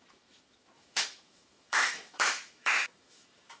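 Four sharp hand claps: a single clap about a second in, then three more about half a second apart.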